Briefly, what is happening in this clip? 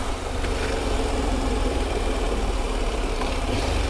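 KTM 1290 Super Adventure S's V-twin engine running at low road speed as the bike slows, under a steady low wind rumble on the handlebar-mounted camera.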